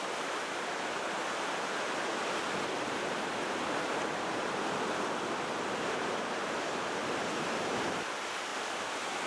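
Turbulent whitewater churning out below a dam spillway: a loud, steady rush of falling water, like a big, heavy waterfall.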